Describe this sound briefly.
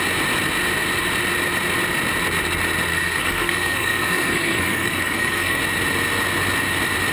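Racing kart engine running at race speed, heard from the kart's own onboard camera, loud and steady throughout.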